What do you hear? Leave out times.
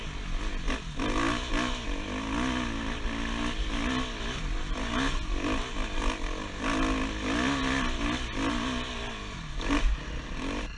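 Off-road motorcycle engine revving up and down again and again with the throttle on a rough trail, mixed with frequent knocks and clatter from the bike over bumps.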